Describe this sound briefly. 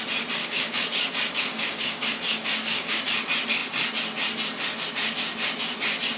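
Hand wire brush scrubbing a TIG-welded aluminum plate in rapid back-and-forth strokes, brushing the white residue off the welds.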